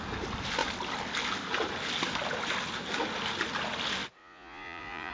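Kayak paddles splashing and water dripping, many small splashes over a steady wash, cut off abruptly almost four seconds in. A different steady noise then fades in and grows louder.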